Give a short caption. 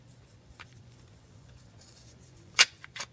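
Sharp metallic clicks and clinks of a Ford 5.4 Triton V8's timing chain, moved by a gloved hand against its guides with the engine stopped.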